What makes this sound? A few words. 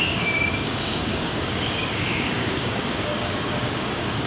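birds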